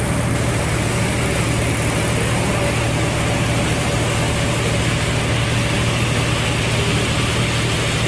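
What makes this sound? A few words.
engine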